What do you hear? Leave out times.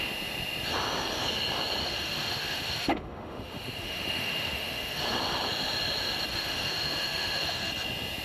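F-16 cockpit noise in flight: a steady rush of engine and cockpit air with high-pitched whines.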